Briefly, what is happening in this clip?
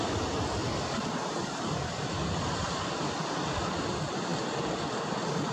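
Jet engines of a Boeing 737-800 (CFM56-7B) during the landing rollout.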